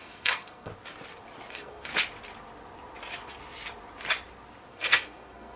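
Cardboard and plastic packaging being handled and pulled open: irregular crinkling rustles, seven or eight of them, the loudest about five seconds in.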